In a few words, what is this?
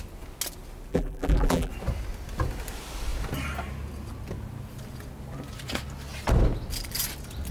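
car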